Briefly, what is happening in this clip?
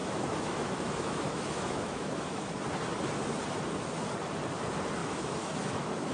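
Wind buffeting the microphone over the steady wash of choppy water around a moving boat, a continuous rushing noise with small rises and falls.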